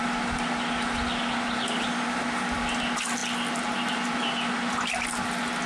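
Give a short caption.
Scattered clicks and taps of tongs and fish bones on a metal baking tray.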